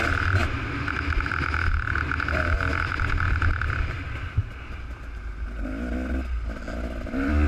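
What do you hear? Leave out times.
Two-stroke motocross bike's engine revving hard, its pitch climbing, dropping and climbing again several times as it pulls through the gears, with a steady rumble of wind on the microphone.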